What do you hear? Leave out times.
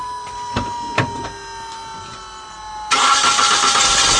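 Vauxhall Astra Mk4 four-cylinder petrol engine being restarted.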